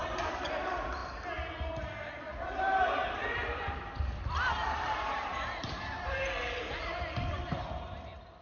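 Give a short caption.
A volleyball rally in a large, echoing gymnasium: repeated sharp hits of the ball and its bounces on the court, with players shouting calls to each other.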